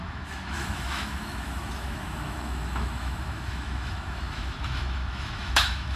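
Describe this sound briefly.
A steady low engine rumble.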